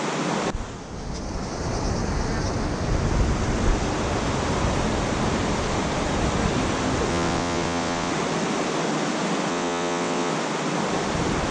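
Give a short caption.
Steady rush of a mountain creek pouring over boulder cascades and small waterfalls. Low wind rumble on the microphone comes and goes.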